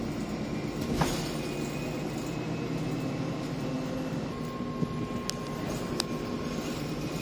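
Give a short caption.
MAN 18.240 bus engine and automatic gearbox heard from inside the saloon, accelerating.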